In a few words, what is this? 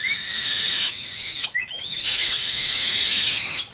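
bird of prey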